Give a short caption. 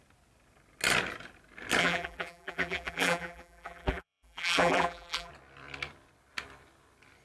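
Beyblade spinning tops clashing with each other and knocking against the wall of a plastic stadium: a long series of sharp, irregular clacks, some loud, with a faint scraping hiss between hits.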